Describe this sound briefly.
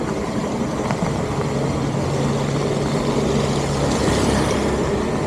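Steady rain over a flooded street.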